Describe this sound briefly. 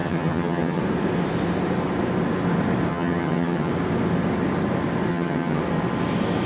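Moscow metro 81-775/776/777 'Moskva 2020' train pulling out of a station: the traction drive's whine rises in pitch as it accelerates. This train's acceleration sound is made to resemble the older 'nomernoy' metro trains.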